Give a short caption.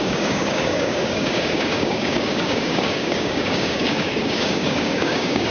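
Container freight train hauled by an EF210 electric locomotive running past at speed, its wheels rumbling and clattering on the rails without a break.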